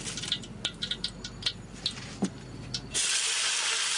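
A run of sharp clicks and knocks, then about three seconds in a loud, steady sizzle starts suddenly: vegetables frying in hot oil in a wok.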